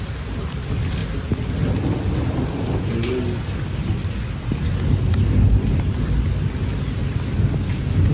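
Heavy rain falling and splashing on a flooded yard, with a low rumble underneath that swells about five and a half seconds in and again near the end.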